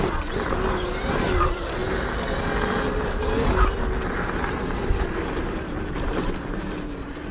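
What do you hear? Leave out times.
Throne Srpnt 72V electric dirt bike riding singletrack: the electric motor's whine wavers in pitch as speed changes, over the noise of tyres on dirt, with a couple of sharp clicks later on.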